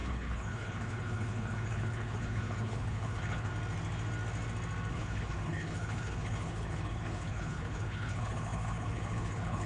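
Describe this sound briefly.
Ursus tractor engine running steadily while cultivating a field.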